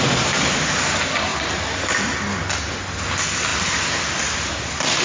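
Ice hockey game sound heard from the stands: a steady rink noise of skates on ice and the crowd. There are sharp clacks from the play about one and a half seconds in, and a louder one about four and a half seconds in.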